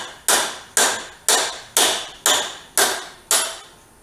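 Repeated hammer blows, about two a second, on the front end of a 1972 Honda CT70 minibike to knock a stuck part loose. Each blow rings briefly. There are eight in a steady rhythm, stopping a little before the end.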